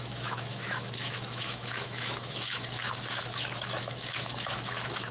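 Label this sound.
whisk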